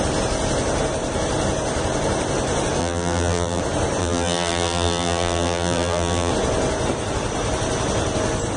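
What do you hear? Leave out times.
CPTM Série 1700 electric multiple unit departing, with a steady rumble of wheels on rails.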